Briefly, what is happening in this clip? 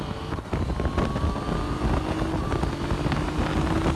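Motorcycle being ridden at speed, with heavy wind noise on the microphone over the engine.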